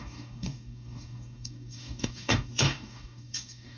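Tarot cards being handled and set down: a few light taps and clicks, with one sharp knock near three seconds in, over a low steady hum.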